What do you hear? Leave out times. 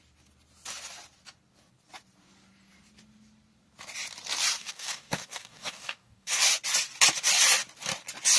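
Packaging being handled.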